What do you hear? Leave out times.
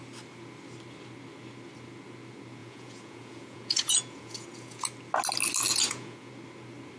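Sparse light clicks and taps of paper and small craft pieces handled on a tabletop.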